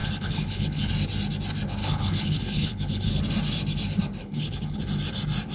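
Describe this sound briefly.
Fingers rubbing over a pastel drawing on paper, blending the colour in repeated back-and-forth strokes: a dry, scratchy rubbing hiss.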